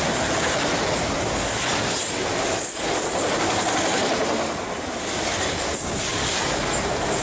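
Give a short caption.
Freight train of autorack cars passing close at about 60 mph: a loud, steady rumble of steel wheels on rail.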